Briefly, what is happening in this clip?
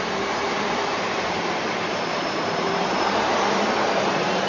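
CCC LET2 garbage truck with a Heil Rapid Rail automated side-loader at work: its natural-gas engine runs steadily while the arm tips a cart into the hopper, with repeated metal clanks and bangs.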